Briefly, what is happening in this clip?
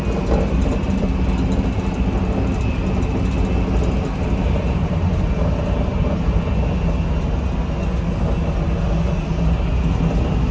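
Steady low rumble and rush of a Shinkansen bullet train running, heard from inside the car.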